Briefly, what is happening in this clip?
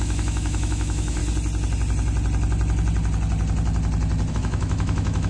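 ANZE CNC leather hole punching machine punching rows of holes in a sheet: a rapid, even stream of punch strokes over a steady low machine hum.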